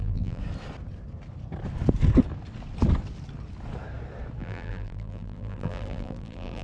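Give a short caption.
A rock climber's close-miked breathing as he climbs, with rustle and scrapes of hands, shoes, clothing and rope against the limestone. Irregular low rumbles from wind or handling on the body-mounted camera's microphone come through.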